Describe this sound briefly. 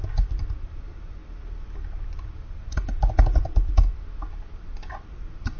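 Computer keyboard typing in a few short bursts of keystrokes, with pauses between them.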